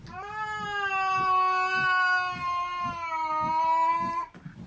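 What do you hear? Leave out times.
Cat yowling: two long, drawn-out calls.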